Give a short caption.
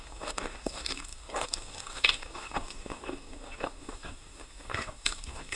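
Close-miked eating: a person biting and chewing grilled beef and bell-pepper skewer pieces, a steady run of crunches and chewing clicks.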